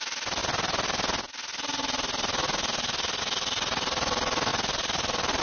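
Angle grinder running, its disc grinding through a piece of ceramic tile, with a brief let-up about a second in.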